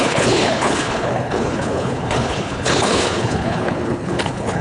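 Ambience of a large airport hall: indistinct voices of people around, with scattered sharp knocks and thumps.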